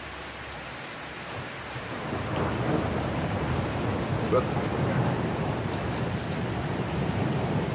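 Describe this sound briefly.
Steady heavy rain pouring down.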